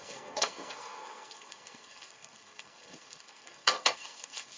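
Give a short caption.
Egg fried rice stir-frying in a wok: a steel ladle scraping and tossing the rice over a gas burner against a steady sizzle. Several sharp clangs of the ladle striking the wok.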